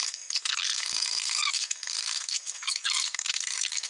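A quick, irregular run of metallic taps and clinks as a stainless steel end cap is tapped into an exhaust silencer casing with hammers.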